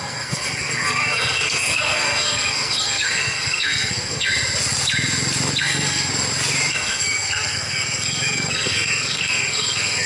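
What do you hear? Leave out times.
Insects buzzing steadily at a high pitch, with many short, repeated bird chirps and scattered small clicks over them.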